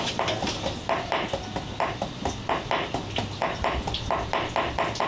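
Kitchen knife chopping red chilies on a round wooden cutting board: a steady run of sharp knocks, about four a second.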